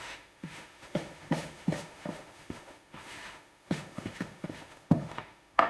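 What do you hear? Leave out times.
Flour being worked into soft yeast dough in a plastic bowl: irregular light knocks and rubbing from the hand, the fork and the bowl shifting on the countertop.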